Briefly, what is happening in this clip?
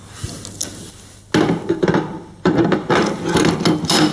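Metal clicks and clacks of a PKM machine gun's quick-change barrel being handled: unlatched, lifted by its carrying handle and seated again.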